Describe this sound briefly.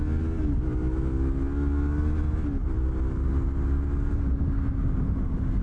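Yamaha R3's parallel-twin engine through an Akrapovic slip-on exhaust, pulling up through the gears.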